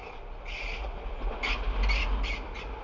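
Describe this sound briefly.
Czech Railways class 471 CityElefant double-deck electric multiple unit approaching and passing close.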